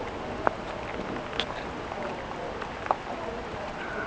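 Steady rush of heavy thunderstorm rain, with a few faint ticks scattered through it.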